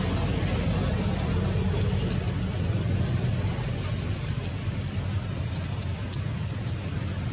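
Steady low outdoor background rumble with a few faint, short high ticks between about three and a half and six and a half seconds in.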